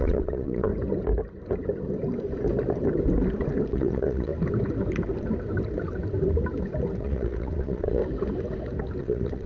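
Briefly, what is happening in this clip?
Scuba diver's regulator breathing underwater: long bubbling, crackling exhalations.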